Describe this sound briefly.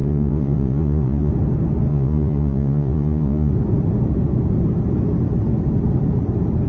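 Steady low rumble of engine and air noise heard inside the cabin of an Airbus A330 airliner, unchanging in level throughout.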